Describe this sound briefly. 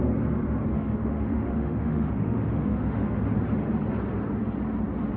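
A formation of twin-engine piston transport planes, Douglas C-47 Dakotas, droning steadily overhead.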